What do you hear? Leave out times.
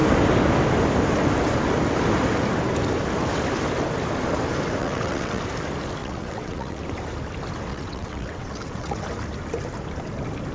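Wind buffeting the microphone over the rush of sea water and the wake of a small fishing boat passing at speed, swelling and easing in gusts.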